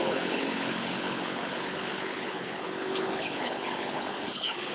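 A motor engine running steadily in the background under a high hiss, with a few short crackles near the end.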